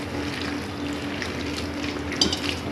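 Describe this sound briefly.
A hand squishing and stirring wet ragi flour dosa batter in a ceramic bowl, with irregular wet squelching and sloshing.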